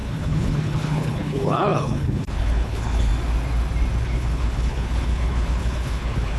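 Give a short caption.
Street traffic: vehicle engines running and passing.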